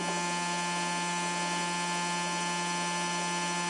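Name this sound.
hum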